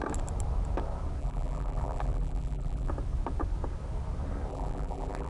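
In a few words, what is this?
wind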